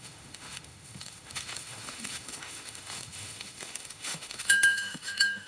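Goats' hooves shuffling through dry fallen leaves and grass, a steady crinkling rustle. About four and a half seconds in come two short high-pitched chirps, just under a second apart, the loudest sounds here.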